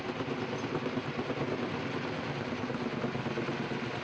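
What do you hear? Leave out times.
Helicopter in flight with the rapid chop of its rotor blades and the whine of its engine.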